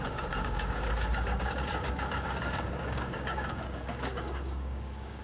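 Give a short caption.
Mini bulldozer's diesel engine running under load.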